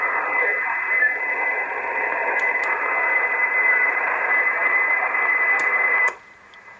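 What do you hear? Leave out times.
Icom IC-751 HF receiver on sideband tuned to 6516 kHz, giving steady static hiss with a steady high heterodyne whistle.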